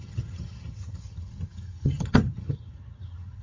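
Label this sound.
cupboard door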